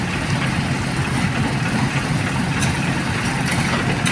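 Heavy diesel machinery idling, a Sany excavator and a concrete mixer truck running together, as a steady low drone with a few faint ticks.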